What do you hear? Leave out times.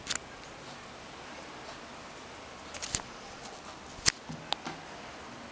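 A handful of sharp clicks and scuffs.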